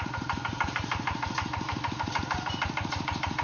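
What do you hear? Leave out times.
Kubota RT120 single-cylinder diesel engine on a two-wheel walking tractor, running steadily with a fast, even chugging beat.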